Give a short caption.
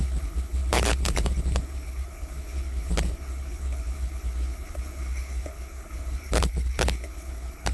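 Wind rumbling and buffeting on the microphone of a camera mounted on a racing bicycle at speed.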